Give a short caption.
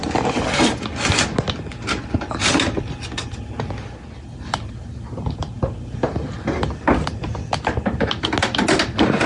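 Small knocks, clicks and rustles of fish pieces being set down and shifted on a wire mesh air-fryer rack.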